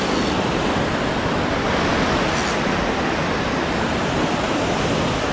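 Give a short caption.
Steady rushing of turbulent water pouring out through a spillway.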